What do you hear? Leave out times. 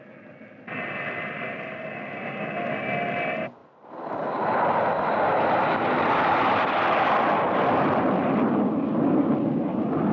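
Convair B-58 Hustler's four J79 turbojets.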